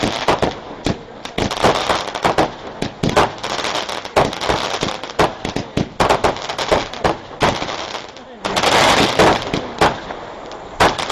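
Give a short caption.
Fireworks going off in quick succession.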